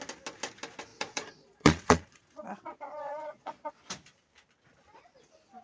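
Hens pecking feed from a plastic poultry feeder, a quick run of sharp taps on the trough, then two loud knocks about one and a half seconds in. A hen then gives a short wavering clucking call, followed by a few scattered pecks.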